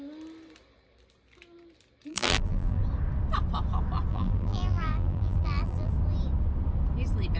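Loud, steady low rumble of a moving car heard from inside the cabin, starting abruptly about two and a half seconds in with a sharp click at the cut; before it, only soft voices in a quiet room.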